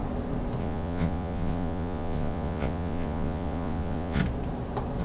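Computer mouse and keyboard clicks, irregularly spaced and some in quick pairs, over a steady low background hum.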